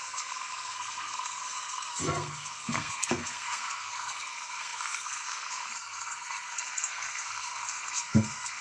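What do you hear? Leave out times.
Marinated chicken pieces sizzling steadily in hot oil in an aluminium pot.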